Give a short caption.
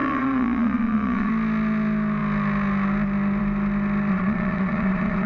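2008 Yamaha R6's inline-four engine heard onboard.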